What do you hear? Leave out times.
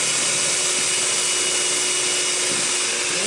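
Electric hand mixer whipping cream in a plastic jug: a steady motor hum with a steady whine, running at an even speed throughout.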